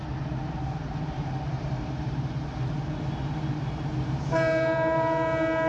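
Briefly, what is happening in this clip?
Indian Railways WDP4D diesel locomotive, with an EMD 16-cylinder two-stroke engine, approaching under power and growing steadily louder. Its multi-tone air horn sounds in two blasts.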